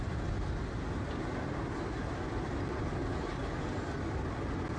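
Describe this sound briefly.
Tornado winds blowing hard: a loud, steady rushing noise with a deep rumble.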